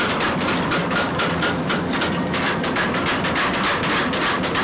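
Mechanical power hammer pounding a red-hot steel knife blank in rapid, steady blows, several a second, over the running noise of the machine.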